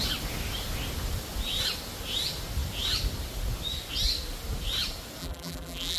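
A small songbird in the trees calling with a series of short, high chirps, roughly one or two a second, over a faint low background rumble.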